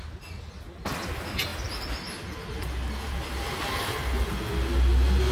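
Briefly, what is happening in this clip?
A dove or pigeon cooing softly.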